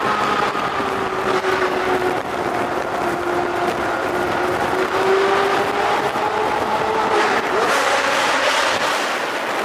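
Car engine and tyre noise while driving through a road tunnel, the engine note rising slowly and falling again over several seconds.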